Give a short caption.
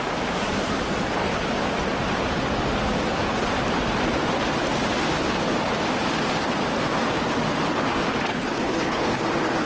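Outboard engines of fast-running center-console boats droning low and steady, mixed with the rush of spray and surf and wind buffeting the microphone.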